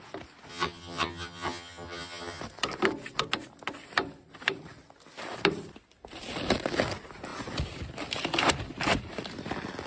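A stiff hand brush sweeping snow off a tracked sled's slatted deck, heard as a run of short scrapes and clicks. About halfway through, a board and a plastic cooler are set down and shifted on the deck, giving noisier scraping and knocks.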